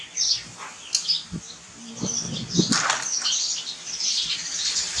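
Small birds chirping in short, high, scattered bursts, with a few soft knocks around the middle.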